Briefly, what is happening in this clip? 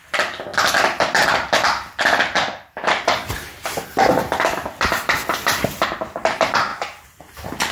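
A dog chewing on a bottle: irregular runs of crackling clicks and taps, broken by brief pauses.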